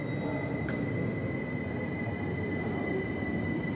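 Steady vehicle running noise with a thin, high, steady whine over it and a faint click about a second in.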